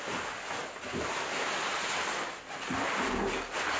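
Cotton fabric rustling as a long organic cotton garment bag and the dress inside it are gathered and smoothed by hand, in a few soft swells with the strongest about three seconds in.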